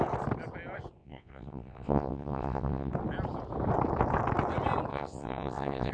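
Wind on the microphone with indistinct voices talking.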